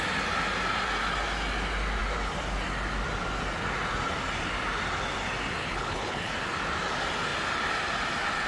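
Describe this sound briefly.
Class 186 (Bombardier Traxx) electric locomotive hauling a long container freight train past.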